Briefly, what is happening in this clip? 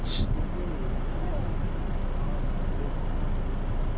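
A safari vehicle's engine running steadily.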